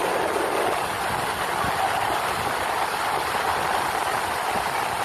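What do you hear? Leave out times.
Wind rushing on the phone microphone over the steady wash of low surf on a flat beach.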